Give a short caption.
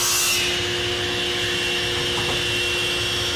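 Table saw running and cutting wood held in a clamped sled.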